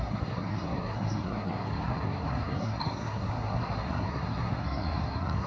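Steady low outdoor rumble with a few faint, short, high chirps scattered through it.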